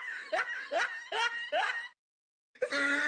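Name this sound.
laughter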